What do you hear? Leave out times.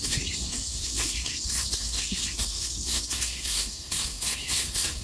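Insects in the background.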